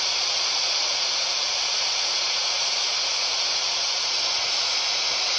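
Steady radio static hiss from a ghost-hunting spirit box scanning the radio frequencies, picking up nothing but the static.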